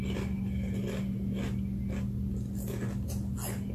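Close-up crunching and chewing of tortilla chips (Doritos), a crunch about twice a second, over a steady low electrical hum.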